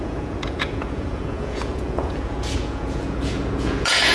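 Steady low hum of a shop room with a few faint light clicks, then a short loud rush of noise about four seconds in.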